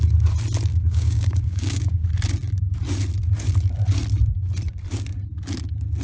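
A hand raking and pushing crushed gravel in the bottom of a dug hole: stones scraping and crunching against each other in short strokes, about two a second. A steady low rumble runs underneath.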